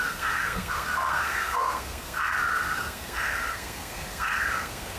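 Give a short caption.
A crow cawing, faint, as if from outside.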